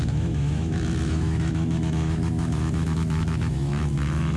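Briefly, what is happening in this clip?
Honda CRF450X dirt bike's single-cylinder four-stroke engine running under load on the trail, its pitch rising and falling again and again as the throttle is worked, with frequent short knocks over it.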